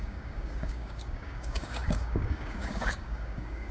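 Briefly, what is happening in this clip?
Scattered crisp crunches and clicks of snow, irregular in timing, over a low rumble of wind on the microphone.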